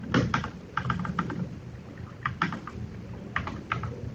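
Computer keyboard typing: short runs of a few quick key clicks separated by pauses of about a second.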